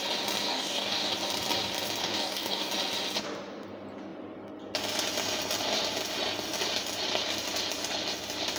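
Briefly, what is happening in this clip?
Stick (manual metal arc) welding arc crackling steadily as an electrode runs a straight-line bead on steel plate.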